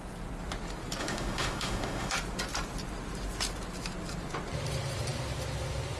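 Scattered sharp clicks and taps of plastic connectors, cables and metal brackets being handled and plugged in inside a PC case while a graphics card is moved into place. A low steady hum joins about five seconds in.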